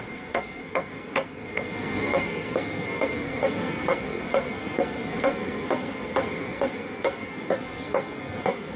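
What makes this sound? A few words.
hammer on anvil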